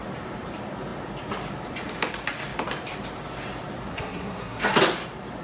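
A toco toucan moving about on top of wooden kitchen cabinets: a few light clicks and knocks, then one louder clatter about four and a half seconds in, over a steady room hum.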